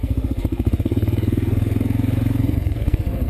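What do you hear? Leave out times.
Honda XR650L's single-cylinder four-stroke engine running under way at low speed, its exhaust pulses evenly spaced.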